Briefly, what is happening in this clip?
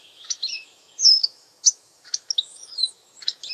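Several songbirds singing.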